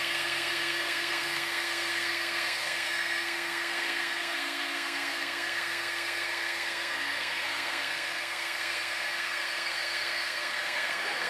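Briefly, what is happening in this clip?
CNC wood router spindle running steadily while machining a wooden board: a constant whine over a rushing noise, with small changes in the lower sound as the cutter works.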